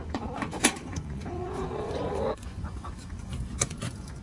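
A backyard hen calling once, a drawn-out call of about a second, with a few sharp clicks and knocks around it.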